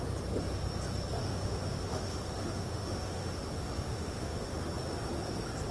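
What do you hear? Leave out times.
A steady, high-pitched insect trill like a cricket's runs on unbroken over a low rumble of wind on the microphone, with a few faint ticks.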